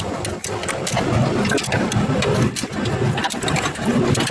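Irregular metallic clicks in short runs: a socket ratchet snugging the bolts of a freshly gasketed transmission pan, tightened firm rather than to full torque.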